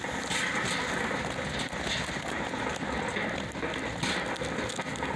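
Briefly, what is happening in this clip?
Rain falling steadily on a plastic sheet stretched over a cart of packages.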